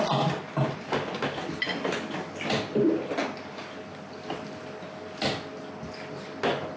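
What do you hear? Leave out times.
A person eating, close to the microphone: irregular chewing and mouth clicks as bites are taken.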